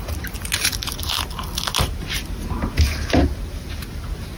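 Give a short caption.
Silicone molds being flexed and peeled off cast resin pieces: soft crackly peeling with scattered sharp clicks and taps as the hard pieces pop free and are handled.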